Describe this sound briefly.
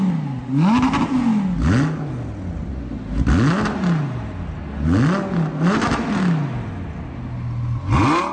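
Supercar engines revved while parked, one after another.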